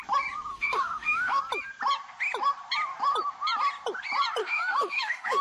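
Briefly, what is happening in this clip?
Decoy recording of several birds calling at once.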